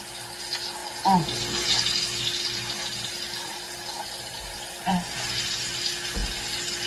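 A woman eating a sandwich, making two brief hummed 'mm' sounds while chewing, about a second in and again about five seconds in, over a faint steady hiss and hum of room noise.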